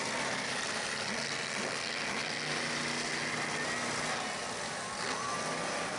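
Several monster truck engines running at once, a loud steady din of engine noise.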